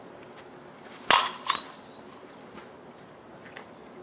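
A softball bat strikes a pitched ball with a sharp crack about a second in, followed less than half a second later by a second, weaker knock with a brief ring.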